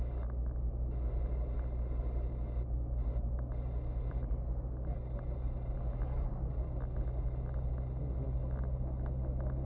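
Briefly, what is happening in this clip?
Steady low drone of a car's engine and tyres on the road, heard from inside the cabin while driving.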